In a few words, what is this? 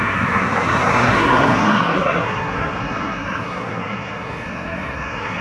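car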